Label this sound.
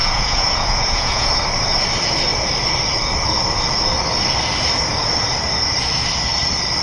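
cricket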